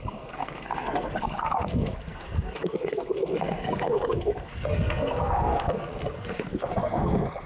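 Muffled underwater sound from a submerged camera: water gurgling and bubbling, with scattered sharp clicks.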